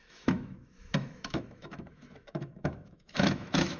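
Irregular sharp clicks and knocks from hand tools working corroded parts of a truck headlight housing loose, about ten in all, the loudest a few near the end.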